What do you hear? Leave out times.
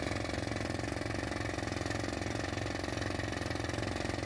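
Crawler rock drill running while drilling blast holes in rock: a steady mechanical din of engine and drill.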